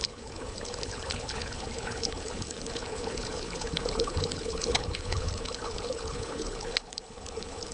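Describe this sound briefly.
Water noise picked up by a camera held underwater while snorkelling over a coral reef: a continuous rushing, sloshing sound of water moving over the camera, with scattered sharp clicks and crackles and a steady hum underneath.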